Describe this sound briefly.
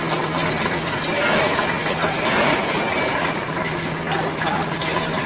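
Water running steadily, as from a tap or hose, with a faint steady hum underneath.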